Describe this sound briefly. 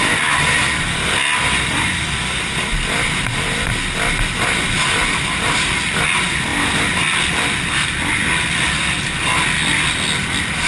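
Motocross bike engines at the starting gate.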